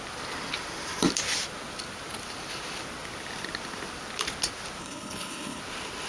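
Craft knife scoring thin sheet wood along the grain: faint scraping of the blade with a few sharp clicks, the loudest about half a second in and two close together halfway through.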